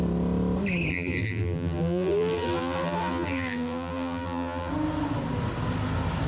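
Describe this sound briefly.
Drag race car engines revving hard.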